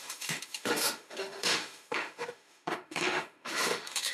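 Brass-and-steel astrolabe being taken apart by hand on a wooden workbench: a run of separate clinks, scrapes and knocks as the metal parts are lifted off and set down on the wood.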